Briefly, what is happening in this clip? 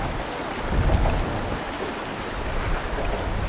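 Steady rush of choppy inlet water and surf.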